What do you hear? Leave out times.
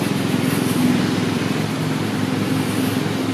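Steady low hum of a running engine.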